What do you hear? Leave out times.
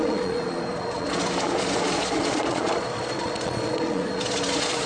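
Numatic Hetty cylinder vacuum cleaner running with a steady motor whine, its lower pitch wavering up and down.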